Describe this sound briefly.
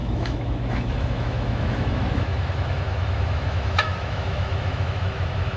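A small log-boom tugboat's diesel engine running steadily.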